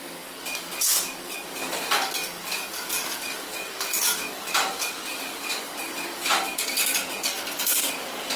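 Thin sheet-metal pieces clicking and clinking lightly against each other as they are handled, with scattered small knocks; the sharpest click comes about half a second in.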